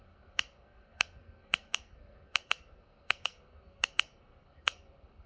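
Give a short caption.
Ignition spark snapping across the gap of a Thexton spark tester fed by an old Mercury outboard ignition coil, as the distributor trigger fires it.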